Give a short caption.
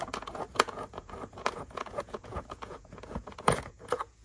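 A model car being unscrewed from its cardboard display base: a screwdriver scraping and clicking in the screw hole under the base, while the box's cardboard and plastic tray rub and crinkle as they are handled. Sharp clicks stand out now and then.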